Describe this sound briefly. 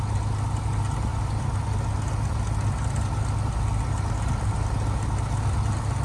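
A 1951 Cessna 170A's piston engine and propeller running at low taxiing power, heard as a steady drone from inside the cockpit.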